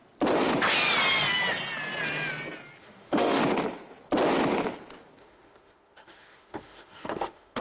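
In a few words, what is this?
gunshot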